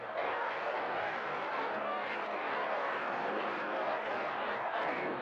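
CB radio receiver on the 11-metre band, channel 28, putting out heavy static and hiss with faint, garbled voices from distant skip stations buried in it. The noise jumps louder and brighter about two-thirds of half a second in, as a stronger signal or carrier comes in.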